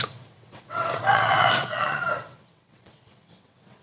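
A rooster crowing once, a single pitched call of about a second and a half.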